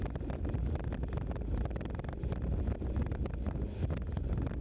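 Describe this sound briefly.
A racing hydroplane's Alfa Romeo Autodelta 2.5-litre V6 running hard, heard from the bow amid heavy wind and water rush on the microphone.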